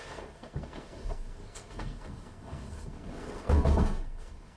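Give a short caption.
Objects being handled: soft rustling and a few light knocks.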